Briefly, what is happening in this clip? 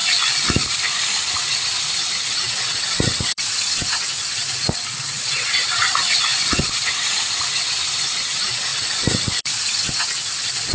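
Fish fillets deep-frying in hot oil: a steady sizzle of bubbling fat.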